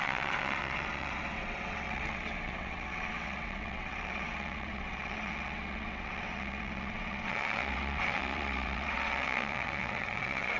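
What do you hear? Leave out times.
SAME Commando tractor's diesel engine running steadily.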